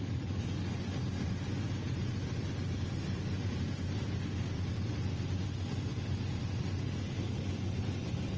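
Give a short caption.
Engine and propeller of a small turboprop plane droning steadily in flight, heard inside the cabin as a constant low hum.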